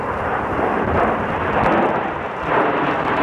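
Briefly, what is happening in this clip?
Jet engine noise of a twin-engine jet aircraft flying overhead: a steady rushing noise that swells and eases slightly.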